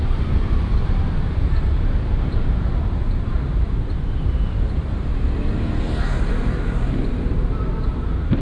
Ln., Sec., Linsen Rd., Huwei Township - At the corner of the road
Fireworks and firecrackers, Traffic sound, Baishatun Matsu Pilgrimage Procession